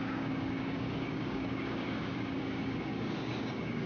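RV's ducted roof air conditioning running: a steady hum over an even rush of air.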